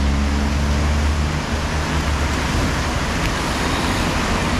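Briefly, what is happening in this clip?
Road traffic noise.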